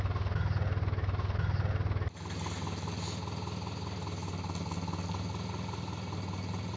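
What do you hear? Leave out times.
A motor vehicle's engine idling steadily with a low hum.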